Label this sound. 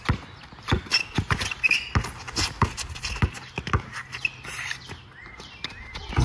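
basketball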